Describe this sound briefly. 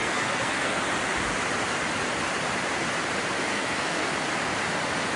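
A river rushing steadily, a dense, even noise of flowing water.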